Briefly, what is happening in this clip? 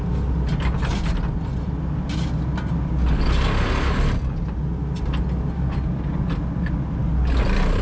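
Diesel excavator running steadily under load while backfilling a trench, its hydraulics working, with about five short bursts of rushing, scraping noise as dirt is pushed and dumped.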